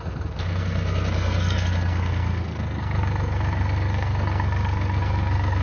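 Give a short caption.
Sonalika DI 47 RX tractor's diesel engine running under load as the tractor works through a ditch.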